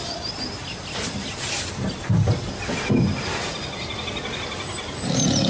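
Nature soundtrack of birds chirping and trilling over a steady hiss, with two short, loud low growls from a big cat about two and three seconds in and a longer, softer growl near the end.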